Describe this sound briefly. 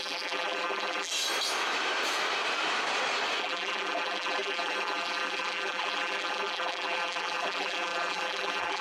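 Freight train of covered hopper cars rolling past: a steady rushing rattle of steel wheels on the rails, with a few sharper clicks now and then.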